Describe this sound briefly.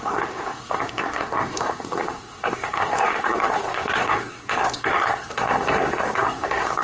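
Melted butter and sunflower oil sizzling and crackling in a stainless-steel frying pan as it heats, with a wooden spoon stirring and scraping against the pan. The crackle is dense and irregular, with a few brief pauses.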